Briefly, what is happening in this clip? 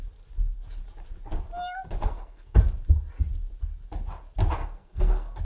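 Repeated, irregular dull thuds of children jumping and landing on an inflatable air-track tumbling mat, with bursts of children's shrieks and chatter.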